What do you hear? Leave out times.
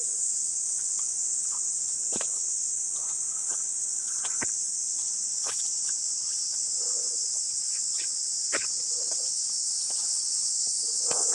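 A steady, high-pitched insect chorus drones on throughout.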